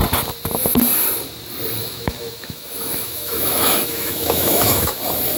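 Handling noise of a phone being moved over bedding: soft rustling, with two sharp clicks about a second and a half apart.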